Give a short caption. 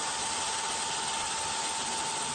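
CNC wood lathe sanding a turned wooden spindle: electric motors running with a steady whine while an abrasive wheel rubs against the spinning wood.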